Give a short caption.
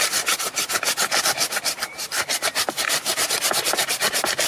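Petzl Spatha climbing knife sawing through a knot in a thick climbing rope on a wooden board.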